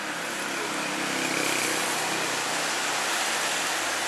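A motor vehicle passing on a wet street: a low engine hum under a swelling hiss of tyres on the wet road.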